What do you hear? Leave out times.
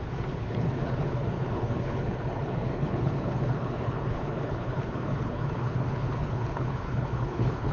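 Car driving, heard from inside the cabin: a steady low drone of engine and tyre noise.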